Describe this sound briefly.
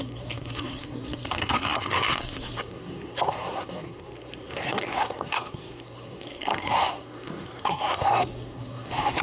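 Knife cutting vegetables on a wooden cutting board: a run of sharp chops and slices at uneven intervals, some cracking through firm produce.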